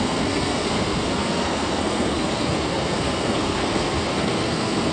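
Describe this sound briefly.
Water pouring over a low concrete weir and churning in the pool below, a steady rush with no breaks.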